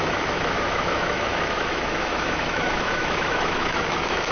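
Vehicle engine idling with a steady low rumble, a few faint ticks near the end.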